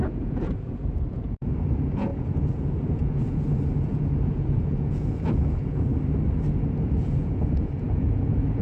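Steady road and engine noise heard inside a truck's cab at highway speed, a low rumble with a constant hum underneath.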